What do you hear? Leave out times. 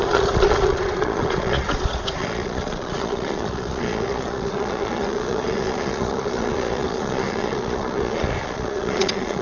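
Giant Fathom mountain bike rolling on a paved cycleway: a steady tyre hum under wind on the microphone.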